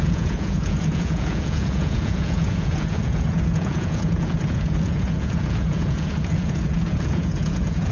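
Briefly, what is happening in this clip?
Engine of a moving vehicle running at a steady pace, with a constant low hum under rumbling road and wind noise, heard from on board.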